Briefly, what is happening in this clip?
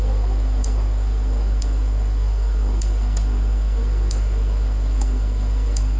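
Computer mouse clicking about a dozen times at irregular intervals, over a steady low electrical hum.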